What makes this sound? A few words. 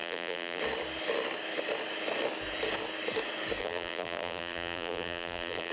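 electric mixer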